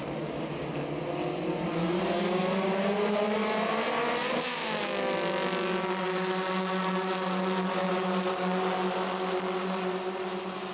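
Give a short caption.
A field of stock car engines racing on a paved oval, running hard with a steady, layered engine tone.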